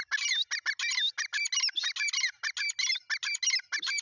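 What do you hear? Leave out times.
Grey francolin calls.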